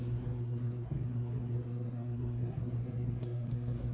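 A steady low mechanical hum with a few overtones, from a machine running in the background, with a few faint light clicks of rope hardware, carabiners and pulleys, being handled, mostly about three and a half seconds in.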